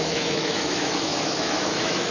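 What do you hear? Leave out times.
Gypsum plaster being sprayed onto a masonry wall from a plaster spraying machine's spray lance: a steady hiss of compressed air and plaster, with the machine's pump humming steadily underneath.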